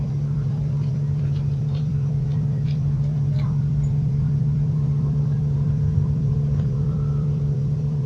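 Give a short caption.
Steady low mechanical hum, an even drone that holds one pitch throughout, with a few faint clicks.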